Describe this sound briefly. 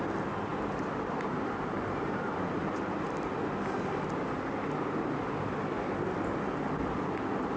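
Steady, fairly loud background noise with a low hum underneath, even throughout, like traffic or a fan.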